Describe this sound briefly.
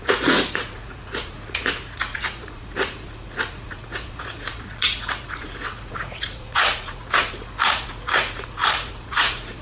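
Crisp raw vegetables, including fresh cucumber, bitten and chewed close to the mouth.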